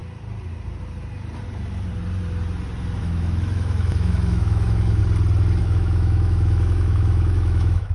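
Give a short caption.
Motorcycle with an Akrapovič aftermarket exhaust approaching and pulling up, its engine running louder as it nears.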